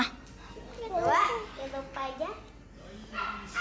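Young children's voices in short bursts of talk and exclamation, some with rising and falling pitch.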